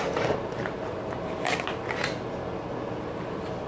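Tarot cards being handled: a card drawn from the deck and laid on the table with soft rustling, then a sharp tap about one and a half seconds in and a couple of lighter taps just after.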